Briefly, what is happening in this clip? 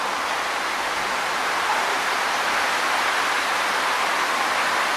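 Wind rustling through tree leaves.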